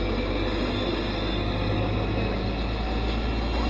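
Cabin noise of a NefAZ 5299 city bus under way: the steady drone of its Cummins ISBe diesel engine and drivetrain, mixed with road noise.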